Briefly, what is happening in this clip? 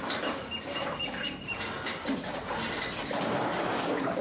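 Wet sloshing and dripping as cotton fuse threads are pulled through a metal pot of gunpowder paste and lifted out, with many small splashes and clicks.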